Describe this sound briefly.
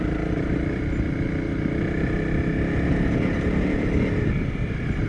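Honda CRF250 Rally's single-cylinder engine running under way on a dirt track.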